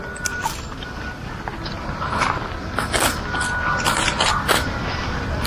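Rice paddy herb (ngò om) being cut by hand close to the soil: a series of faint, irregular crunchy snips of the stems, a few sharper ones in the second half.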